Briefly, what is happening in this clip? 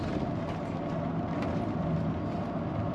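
Class A motorhome driving, heard from inside the cab: a steady engine and road drone with a constant whine, and frequent light clicks and rattles.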